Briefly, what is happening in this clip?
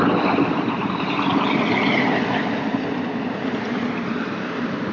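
Steady rushing of water along the hull of a pedal-drive kayak under way.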